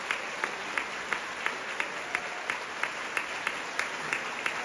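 Theatre audience applauding, with sharp claps standing out above the general applause in a steady beat of about three a second.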